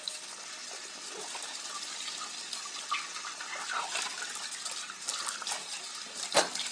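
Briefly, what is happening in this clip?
Tap water running into a sink during hand dish-washing, with occasional sharp clinks of glass and dishware.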